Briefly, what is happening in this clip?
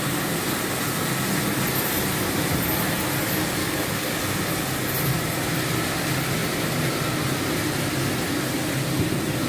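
Several Märklin H0 model trains running at once on a layout: a steady whirr of their small electric motors and wheels on the track.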